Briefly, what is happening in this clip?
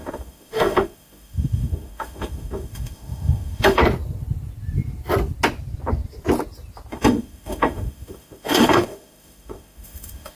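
Scattered clicks and knocks from a steel pry bar levering a dented Volvo V70 front wing back out against a wooden wedge, as the sheet metal is pushed and the tools shift.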